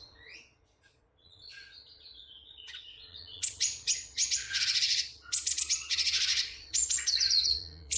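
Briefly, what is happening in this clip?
Cucak cungkok, a leafbird, singing.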